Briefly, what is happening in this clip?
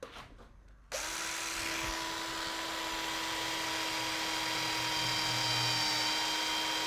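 Cordless drill boring a 4mm hole through a speargun handle.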